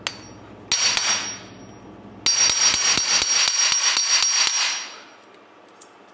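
Hammer striking a manual impact driver seated in a stripped screw, hammering to shock the stuck screw loose. Two blows about a second in, then a quick run of about a dozen blows, roughly five a second, each with a metallic ring.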